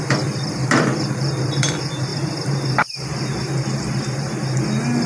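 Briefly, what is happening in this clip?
Steady, evenly pulsing chirr of insects over a low steady hum, with a few sharp clicks of a wooden spoon against a stainless-steel pot as it stirs.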